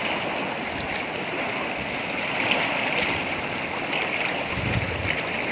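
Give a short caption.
Steady wash of moving water.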